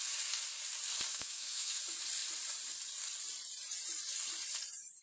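Sliced onions sizzling as they fry in hot ghee and oil in an aluminium pot, stirred with a wooden spatula. It is a steady, hissing sizzle that dies away near the end.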